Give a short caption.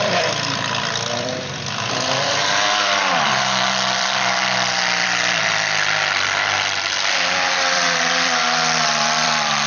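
Engine of a lifted Suzuki Samurai mud truck on oversized lugged tires, revving up and down several times as it drives through deep mud, with a steady wash of noise from the churning tires and mud.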